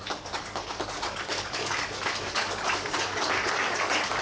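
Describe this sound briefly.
Audience applauding.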